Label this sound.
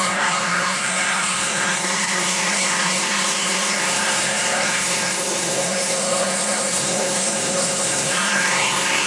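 orbital sander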